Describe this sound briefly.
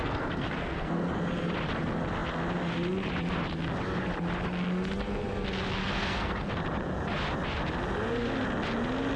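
Two-stroke snowmobile engine running hard, its pitch rising and falling again and again as the throttle is worked, with wind noise on the microphone.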